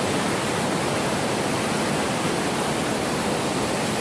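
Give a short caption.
Mountain stream running fast over rocky rapids.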